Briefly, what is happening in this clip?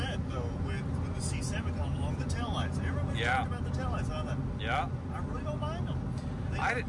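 Steady low engine and road drone inside the cabin of a C7 Corvette Z06, its supercharged 6.2-litre LT4 V8 cruising at about 64 mph.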